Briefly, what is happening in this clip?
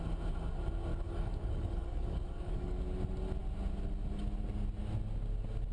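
Mazda RX-7's turbocharged rotary engine heard from inside the cabin under hard track driving.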